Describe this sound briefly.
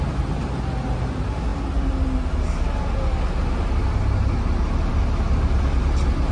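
Volvo B7RLE bus's diesel engine and ZF gearbox heard from on board. It runs steadily.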